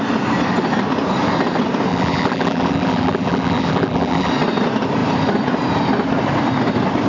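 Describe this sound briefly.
Double-stack intermodal train's container-laden well cars rolling past.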